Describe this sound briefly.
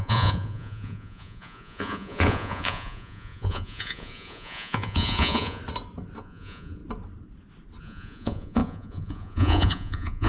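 A steel scribe and a metal speed square clinking and tapping against a flat steel bar, with scratching as lines are scribed into the steel.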